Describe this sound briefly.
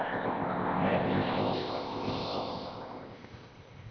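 Surf washing up the beach.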